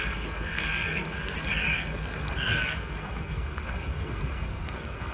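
A crow cawing four times, about a second apart, over a steady low background rumble.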